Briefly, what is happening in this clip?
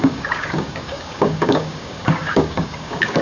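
Liquid sloshing and splashing in a plastic tub as the fermented indigo water is stirred, in irregular strokes, to mix in dissolved hydrated lime and raise its pH.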